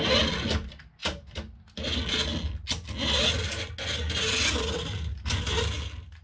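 Small electric drive motor and plastic gearbox of a cheap 27 MHz toy RC Hummer H2 whirring with a rasping buzz in repeated bursts, cutting in and out about six times as the throttle is pressed and released. It is running on fresh batteries.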